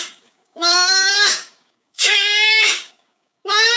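A series of drawn-out meows, each just under a second long, coming about every second and a half with short silent gaps between them.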